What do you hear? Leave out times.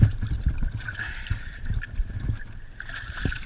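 Water sloshing and splashing around the fat tyres of a Surly Pugsley fat bike as it is pushed through shallow water and up onto wet rock, with irregular knocks and low thumps from the bike-mounted camera. A steady high whine runs underneath throughout.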